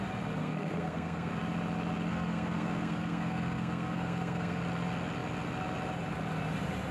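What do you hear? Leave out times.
Riverboat engines running at night on the river.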